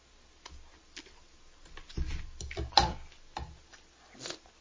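A person eating with a spoon close to the microphone: chewing and wet mouth sounds with scattered clicks, loudest about two to three seconds in, and a brief slurp-like sound near the end.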